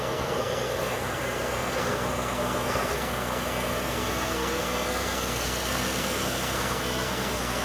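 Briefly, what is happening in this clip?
JCB backhoe loader's diesel engine working under load as the front bucket pushes soil, a steady low engine note.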